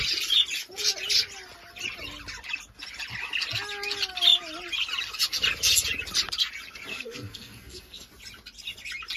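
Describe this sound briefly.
A flock of budgerigars chattering and chirping continuously in an aviary, a dense mix of high warbles and squawks.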